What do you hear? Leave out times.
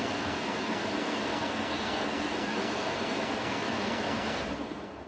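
Zanussi ZPAC9002 portable heat pump air conditioner running loud and steady in heating mode, its fan blowing with no hoses attached.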